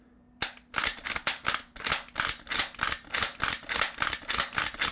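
Lever action of a GForce Huckleberry LVR357 .357 Magnum rifle being worked rapidly through full strokes: a steady run of sharp metal clacks, about four a second, starting about half a second in.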